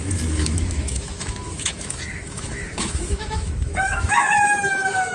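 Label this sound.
rooster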